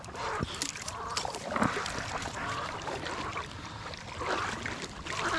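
Splashing and swishing in shallow marsh water among dry reeds, uneven, with a few short sharp strokes, as a duck is handled and struggles in the water.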